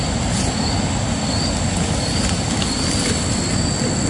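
Insects calling steadily in two high thin tones, the higher one stopping near the end, over a continuous low rumble.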